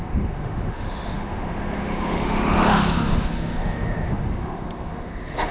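A vehicle passing by, its engine and road noise building to a peak about three seconds in and then fading, over steady wind rumble on the microphone.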